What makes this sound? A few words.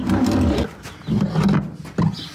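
pan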